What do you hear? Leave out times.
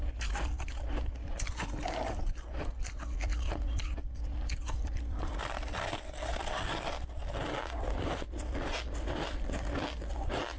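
Close-up crunching of frosty white ice, bitten and chewed: a loud, dense, unbroken crackle.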